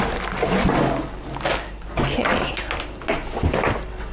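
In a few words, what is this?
packaging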